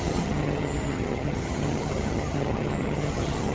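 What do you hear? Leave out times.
Electric commuter train running past along a station platform: a steady rumble of steel wheels on the rails with a faint steady whine.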